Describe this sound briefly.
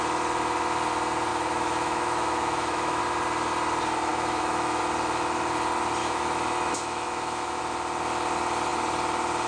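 29-gallon electric air compressor running steadily.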